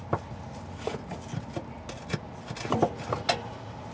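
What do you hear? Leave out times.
Scattered metallic knocks and clanks as an old rubber-and-steel transmission mount is wrestled out by hand from between the transmission and the frame crossmember.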